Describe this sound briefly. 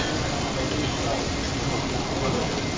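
Food sizzling on a teppanyaki griddle, a steady hiss.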